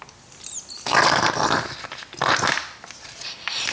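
Squelching and gurgling of puree and trapped air as the plunger of a Fill N Squeeze baby food pouch filler is pushed down, in two bursts: one about a second long starting about a second in, then a shorter one. Air is being caught in the pouch instead of food going in.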